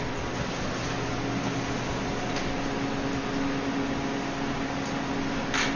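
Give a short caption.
A cordless drill working on the bolts of a small snowblower engine, with a rapid rattle for long stretches over a steady low hum.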